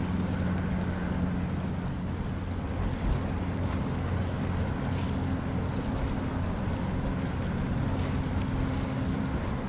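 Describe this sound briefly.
Car ferry's engines running with a steady low drone as the ship passes close, several low hum tones held without change. Wind rushing on the microphone and water noise sit over the drone.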